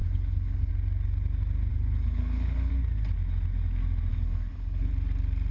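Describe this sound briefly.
Harley-Davidson Road Glide Custom's V-twin engine running steadily at road speed, heard from on board the bike.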